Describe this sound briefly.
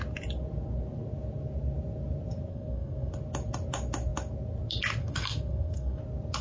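Stacked plastic glitter jars being handled, unscrewed tier by tier and tapped out. Runs of quick, light plastic clicks from the screw threads and tapping, with a few sharper knocks of the plastic pieces.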